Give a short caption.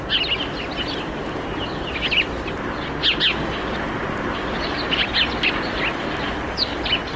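Small birds chirping.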